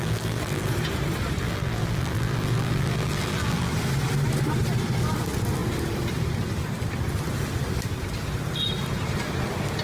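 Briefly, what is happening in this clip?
Street-side cooking ambience: a wood fire burning under dimpled cast-iron cake pans over a steady low rumble.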